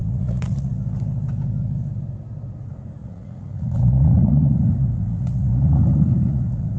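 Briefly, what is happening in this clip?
Pickup truck engine running with repeated surges of revving, about eight bursts of throttle rising and falling, as the truck works through deep mud.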